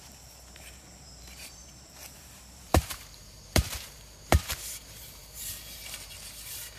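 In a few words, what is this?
hatchet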